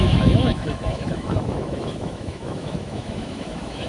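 A person's voice talking briefly in the first second, then a steady low outdoor rumble with no clear source.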